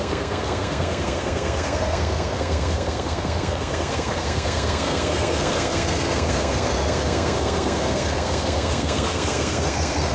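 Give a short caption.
Freight train's locomotive horn.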